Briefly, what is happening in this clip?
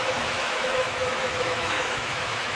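Band saw running with a shop vacuum on its dust port.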